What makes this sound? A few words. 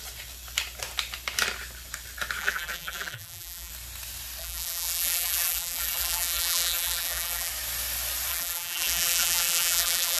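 frying meat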